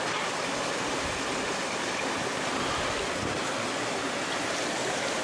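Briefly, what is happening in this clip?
Steady rush of water running through a narrow rock gorge.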